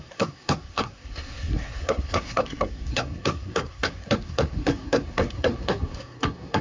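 Orange soft-faced mallet striking a bent aluminium strip on a truck's box body to straighten it: quick, even blows about three a second, with a short pause about a second in.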